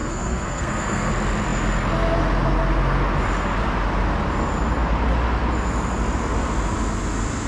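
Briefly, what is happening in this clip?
Outdoor road ambience: traffic on a seafront road, with a low rumble of wind on the microphone.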